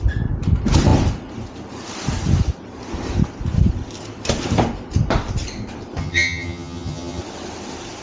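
A large cardboard shipping box being handled and lifted: scrapes, rustles and knocks of cardboard, loudest about a second in, with a few more knocks around the middle before it goes quieter near the end.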